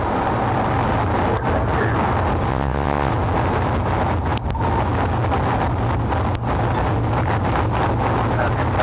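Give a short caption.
Steady road noise inside a police patrol car at freeway speed: engine, tyre and wind noise with a deep rumble, briefly dipping a few times.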